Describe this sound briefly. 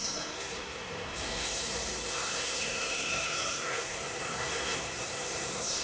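Factory-floor machinery noise: a steady hiss and hum, with short high squeals coming and going throughout.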